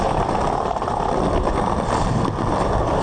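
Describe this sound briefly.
Skateboard wheels rolling over brick paving: a steady, rough rumble.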